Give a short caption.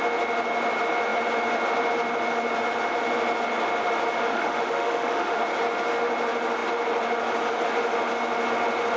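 Steady machine hum with a constant high whine from the equipment of a railway bogie-exchange shed, unchanging in pitch and level.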